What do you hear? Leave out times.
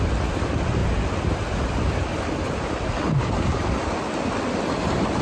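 Water rushing through a breach in a beaver dam: a steady, even rush of noise.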